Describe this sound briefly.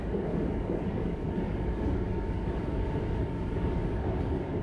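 Keikyu 1500-series electric train (Mitsubishi GTO-VVVF) running along the line, heard inside the passenger car: a steady, loud rumble of wheels on rail and car body noise.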